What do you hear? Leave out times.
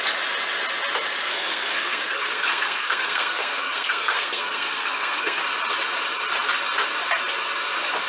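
Handheld gas torch flame hissing steadily as it heats a steel saw blade.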